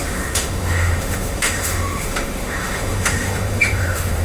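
Irregular sharp metallic clicks and taps of a hand tool working the bolts on the steel leg frame of a foldable table during assembly, over a low steady hum.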